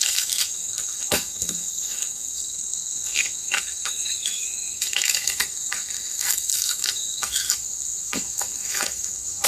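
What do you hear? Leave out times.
Irregular sharp cracks and snaps of plant stems breaking, over a steady high insect drone.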